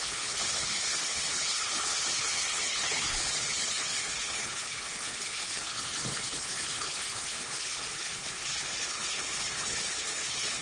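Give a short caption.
Kitchen tap running steadily into a stainless steel sink, with an African grey parrot splashing and flapping under the stream.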